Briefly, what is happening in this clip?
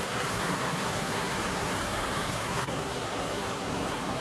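Flash-flooding river: a steady rush of fast, turbulent floodwater.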